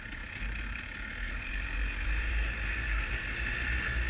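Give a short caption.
Dirt bike engine running under changing throttle on a dirt trail, its pitch rising and falling as the rider rolls on and off, with wind buffeting the microphone.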